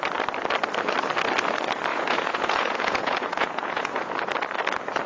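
Steady wind noise crackling on the microphone of a moving car, mixed with road noise. There are no clear engine tones.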